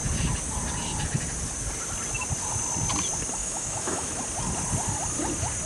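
Savanna bush ambience: a steady high-pitched insect drone, with a run of short repeated calls at about four a second from a small animal, and scattered low thumps.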